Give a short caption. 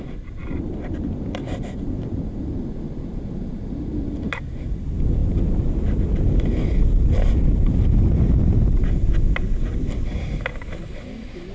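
Wind buffeting the microphone of an action camera in flight under a paraglider.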